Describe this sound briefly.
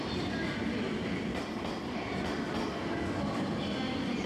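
Electric limited-express trains in a station under a platform roof.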